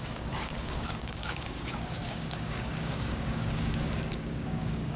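Low, steady wind rumble on the microphone, building slowly, with light footsteps and rustling through dry grass. A voice comes in near the end.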